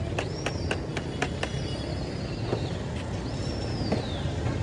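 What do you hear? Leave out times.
Street traffic rumbling steadily.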